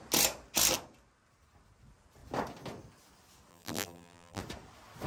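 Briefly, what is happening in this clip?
DeWalt cordless drill driving screws into a rusty corrugated tin roof sheet in a run of short, sharp bursts, about a dozen in all, coming in clusters.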